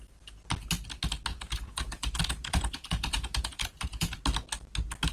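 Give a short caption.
Typing on a computer keyboard.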